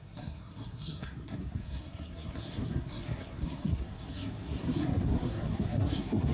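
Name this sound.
chirping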